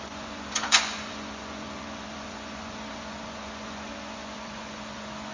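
Steady hum of a garage holding several fixed tones. About half a second in it is broken by a brief clatter of three quick clicks.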